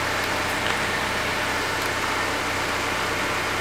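A car engine idling steadily: a low, even hum under a hiss, with no change in pitch or level.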